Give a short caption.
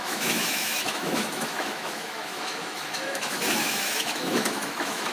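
Automated lighter assembly and testing machinery running steadily with a mechanical clatter.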